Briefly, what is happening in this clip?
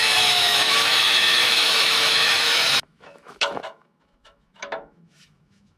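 Angle grinder running against the steel chassis frame rail: a steady, loud grinding with a whine that dips in pitch briefly as it loads up.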